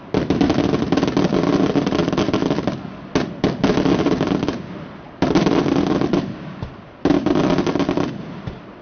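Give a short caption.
Daytime aerial fireworks.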